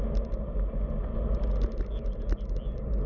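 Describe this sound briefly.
Steady rushing and rumbling of wind buffeting a road bike's handlebar-mounted camera microphone, with tyre and road rumble, while riding. Frequent small clicks and rattles from the bike and mount over bumps in the pavement.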